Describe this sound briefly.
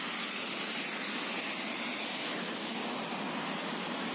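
Cars passing on a rain-wet road, their tyres hissing through the water, each one swelling and fading as it goes by, over a steady wash of traffic and rain noise.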